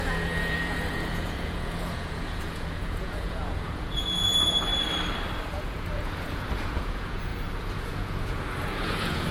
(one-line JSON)
{"title": "Zhuzhong Rd., Zhudong Township - In the corner", "date": "2017-01-17 10:11:00", "description": "In the corner of the road, In front of the convenience store, Traffic sound", "latitude": "24.78", "longitude": "121.03", "altitude": "78", "timezone": "GMT+1"}